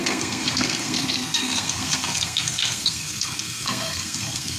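Oil sizzling in a metal wok around fully cooked mung bean rempeyek crackers as they are lifted out, with frequent light clicks and scrapes of metal spatulas against the wok.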